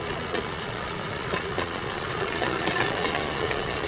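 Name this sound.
railway motor car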